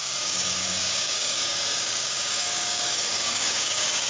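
A steady, even hiss, strongest in the high range, swelling up over the first half second and then holding level.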